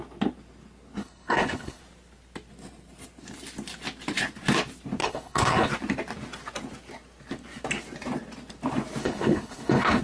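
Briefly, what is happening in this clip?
Cardboard shipping box being slit open with a knife and unpacked.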